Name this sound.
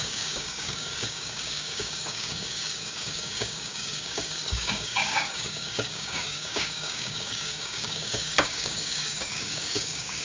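toy motor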